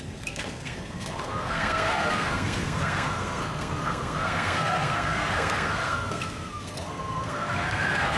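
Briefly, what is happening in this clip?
Hurricane-force wind howling and whistling around a shuttered sliding glass door.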